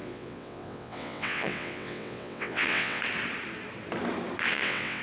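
A cue strikes the cue ball on a carom billiards table, followed by a series of sharp clicks and knocks as the balls hit each other and rebound off the cushions. The loudest impact comes near the end.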